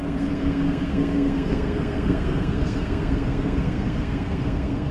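Steady low rumble of city street traffic, with a steady hum that fades out about two seconds in.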